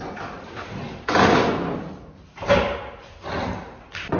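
Old wooden wall slats being pried and torn off with a flat bar and claw hammer: a string of sharp bangs and knocks, four of them loud and roughly a second apart, the loudest about a second in.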